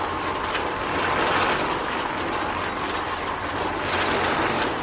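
Small battery-powered DC motor and plastic gear train of a homemade miniature concrete-mixer cart running steadily, a dense buzzing rattle of fine rapid ticks.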